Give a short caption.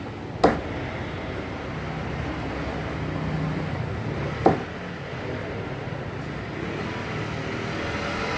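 Meat cleaver chopping whole chickens into pieces on a plastic cutting board.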